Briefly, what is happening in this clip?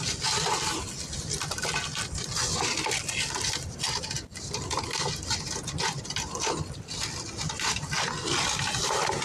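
Hands working a mud lobster out of a bamboo tube trap in wet mud.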